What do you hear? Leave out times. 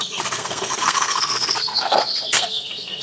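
Hands handling PVC pipe and plastic parts: rustling and scraping with a few sharp clicks.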